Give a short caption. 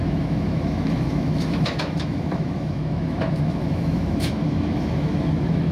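JCB backhoe loader's diesel engine running steadily under load as the backhoe digs.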